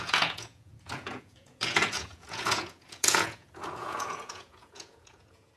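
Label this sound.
plastic toy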